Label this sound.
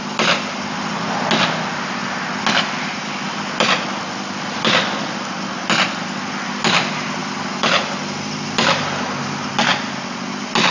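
tree chopping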